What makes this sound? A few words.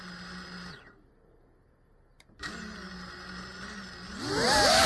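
drone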